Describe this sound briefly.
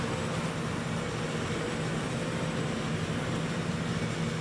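John Deere self-propelled forage harvester running steadily as it chops maize, a constant machinery drone with a steady hum, with tractors running alongside.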